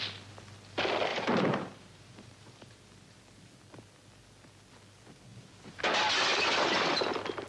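Old film soundtrack of a brawl: a short crash, then a louder crash about half a second in, as of furniture breaking. Near the end comes a dense burst of submachine-gun fire, nearly two seconds long.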